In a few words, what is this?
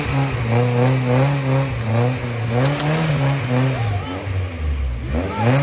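car engine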